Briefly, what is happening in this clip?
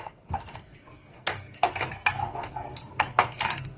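Irregular metallic clicks and clinks as a screwdriver works the heat sink's retaining screws inside a Dell desktop's sheet-metal case, with tool and metal parts knocking against each other.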